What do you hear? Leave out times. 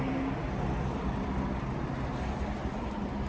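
Road traffic.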